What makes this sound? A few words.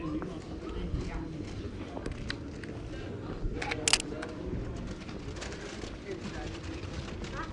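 camera shutter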